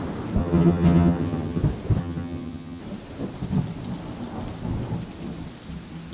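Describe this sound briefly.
A thunderstorm: rain falling steadily.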